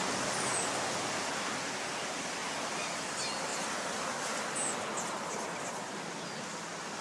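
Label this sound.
ocean waves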